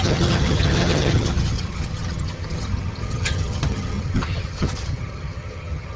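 Antifreeze pouring from a plastic jug through a funnel into a car's radiator filler neck, stopping about one and a half seconds in as the jug is lifted away, followed by a few light clicks.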